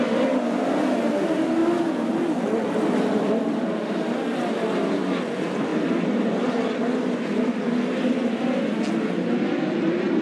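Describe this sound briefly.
A pack of open-wheel dirt-track race cars running around the track together, several engines sounding at once, their pitch rising and falling as they lap.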